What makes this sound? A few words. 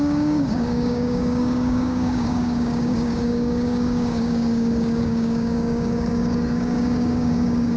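motorcycle engine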